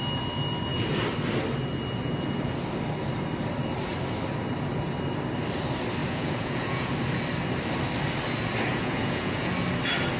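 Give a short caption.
Fiber laser cutting machine running as it cuts thin 24 gauge stainless steel sheet: a loud, steady mechanical rush.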